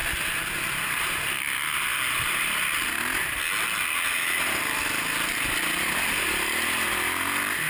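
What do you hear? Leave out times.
Suzuki motocross bike engine revving hard and easing off over and over, its pitch rising and falling as the rider accelerates around the dirt track, heard close up from a rider-mounted camera.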